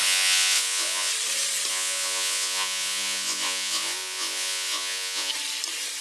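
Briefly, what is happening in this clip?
Pork spare rib pieces tipped into hot oil in a wok.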